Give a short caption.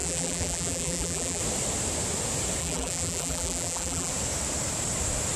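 Heavy ocean surf breaking over rocks and washing up a sandy beach.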